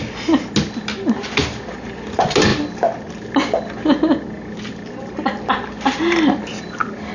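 Scattered clicks and taps from two dogs moving on a tile floor, with a few short babbling sounds from a toddler, one about six seconds in.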